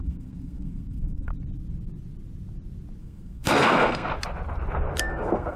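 A single .45 Colt shot from a Rossi Brawler single-shot pistol about three and a half seconds in: a sharp crack with an echo that dies away over a couple of seconds.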